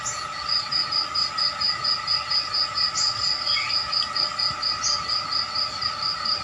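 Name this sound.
insect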